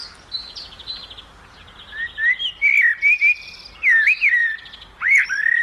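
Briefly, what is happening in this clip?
Male common blackbird singing: repeated phrases of low, fluty warbling notes, each trailing off into a higher, softer squeaky twitter.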